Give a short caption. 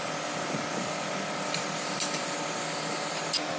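A power tool's motor running steadily, its pitch and tone shifting abruptly a few times.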